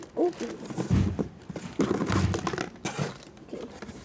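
Plastic packaging crinkling and knocking against a cardboard box as a hand rummages inside for a slime container, in a run of sharp rustles and knocks.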